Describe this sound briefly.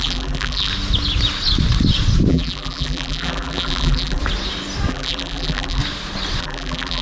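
Footsteps walking on a paved sidewalk.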